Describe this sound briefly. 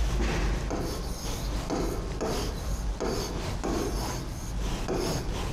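A stylus writing on the glass of an interactive touchscreen board.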